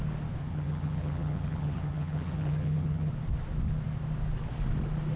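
Wind buffeting the microphone over a steady low engine hum, like a boat's motor running offshore.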